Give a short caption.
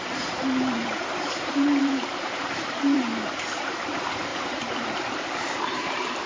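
Shallow rocky stream running steadily over stones.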